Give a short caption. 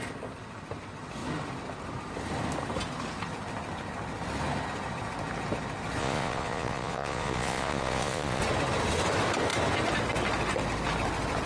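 1977 Jeep J10 pickup driving slowly over a rocky dirt track and passing close by: the engine running at low speed with the tyres crunching and popping over loose stones. It grows louder as the truck nears.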